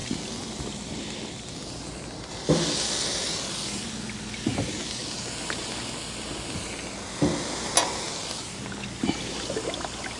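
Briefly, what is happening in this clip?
Soaked ears of corn sizzling and hissing on a hot Camp Chef grill box over a stove burner, with several knocks as the ears are laid on and shifted about the grate.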